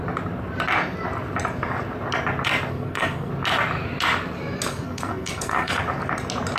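Spoon stirring thick, clumping slime in a glass bowl, knocking and scraping against the glass in irregular clicks.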